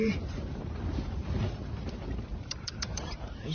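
Steady low rumble of wind and handling noise on the microphone, with nylon tent fabric rustling. A few sharp clicks come about two and a half seconds in.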